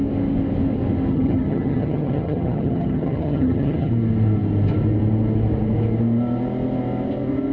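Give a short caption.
BMW E36 M3 race car's straight-six engine at full racing load, heard from inside the stripped, roll-caged cabin.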